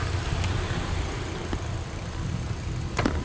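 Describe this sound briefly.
Steady low rumble of a car rolling slowly.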